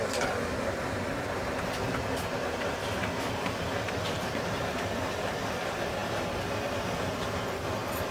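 Steady, even background noise with indistinct voices.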